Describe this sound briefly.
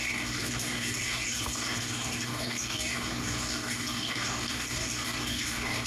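Steady trickle and splash of water from an aquarium running in the room.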